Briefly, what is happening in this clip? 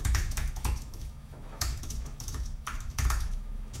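Typing on a computer keyboard: quick runs of key clicks.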